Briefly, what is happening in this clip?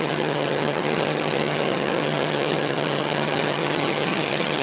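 Airliner engines running steadily, a loud, dense wash of engine noise.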